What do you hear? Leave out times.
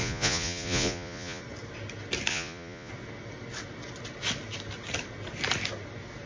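A person chewing a sticky marshmallow cake close to the microphone.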